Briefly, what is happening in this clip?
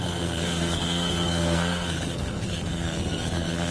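Small petrol engine of a Ching Yee foldable mini power tiller running at steady high speed, its pitch wavering slightly now and then.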